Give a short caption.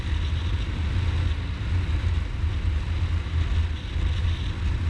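Ducati Multistrada motorcycle being ridden at a steady pace: engine running, with wind rushing over the microphone as a steady rumble and no clear changes in revs.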